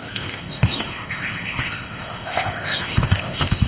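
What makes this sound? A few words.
songbird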